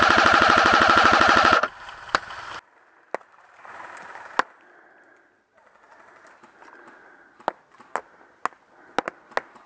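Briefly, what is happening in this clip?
Airsoft electric rifle firing full-auto: two long, loud bursts.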